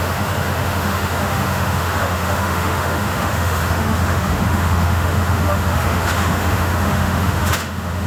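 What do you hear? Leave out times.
Passenger ferry's engines running with a steady low drone under wind and water noise, heard on board as the ferry comes alongside the wharf.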